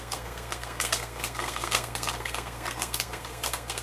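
Plastic snack bag being handled: irregular crinkles and sharp little clicks, several a second.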